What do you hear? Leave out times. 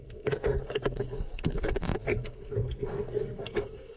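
Underwater camera audio.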